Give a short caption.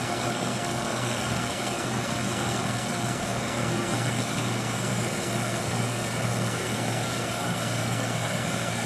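Case IH Axial Flow 2388 combine harvester running steadily under load while harvesting corn: diesel engine, threshing rotor and corn header all working, a steady drone with a strong low hum and a layered machinery whine.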